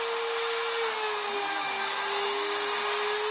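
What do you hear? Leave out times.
Porter-Cable router motor on a CNC router starting up.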